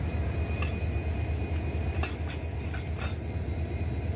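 Diesel locomotive idling with a steady low rumble and a faint high whine, while a few sharp metallic clinks sound in the middle as the coupler and brake-hose gear at its end are handled during the engine change.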